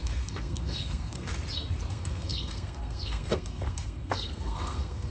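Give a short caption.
A monkey grooming a man's hair: soft rustling and small clicks as its fingers pick through the strands, over a low steady rumble.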